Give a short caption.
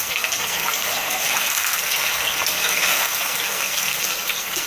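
Turmeric-coated tofu cubes deep-frying in hot oil in a wok: a steady sizzle that slowly eases over the stretch as the bubbling settles.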